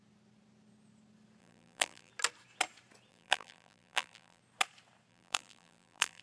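A katana slicing through a standing pole of dry bamboo in quick successive diagonal cuts: a run of sharp cracks, roughly one every two-thirds of a second, starting about one and a half seconds in.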